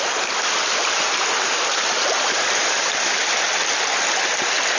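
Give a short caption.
Steady rush of a river's current flowing past, an even, unbroken sound of moving water.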